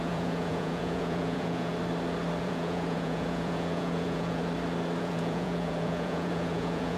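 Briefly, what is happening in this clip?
A steady machine hum, loud and unchanging, with a low drone of fixed pitch in it.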